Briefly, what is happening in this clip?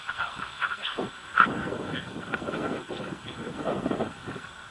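Indistinct voices calling out over wind and rolling noise from a moving road bicycle.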